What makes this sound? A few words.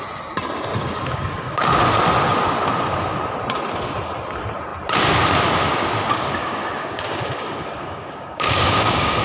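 impact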